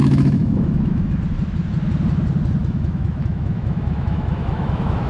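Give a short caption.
Car driving along a street, its engine and tyre noise mixed with wind buffeting the microphone.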